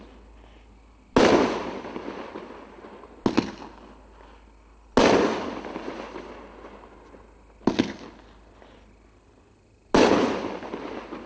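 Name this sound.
fireworks cake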